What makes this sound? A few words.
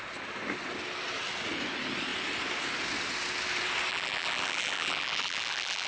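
snow gun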